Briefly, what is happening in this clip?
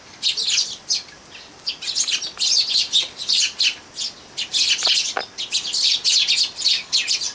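Eurasian tree sparrows chirping: many short, high chirps in bursts that come and go, with brief lulls between.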